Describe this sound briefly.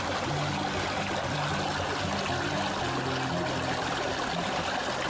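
A small river's water flowing steadily: an even rushing and trickling.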